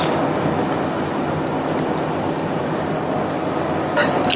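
Moist rice salad with mayonnaise being scooped from a glass bowl and packed into a hollowed tomato: soft squishing, with a few short clicks near the end.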